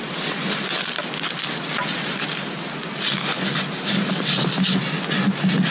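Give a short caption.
Hands in gloves working a binding around two crossed wooden poles: faint rustling and small clicks.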